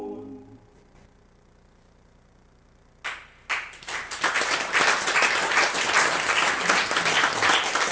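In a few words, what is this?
audience applause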